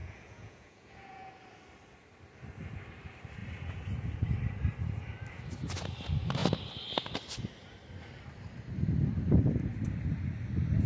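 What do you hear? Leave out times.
Wind buffeting the microphone in irregular low rumbling gusts.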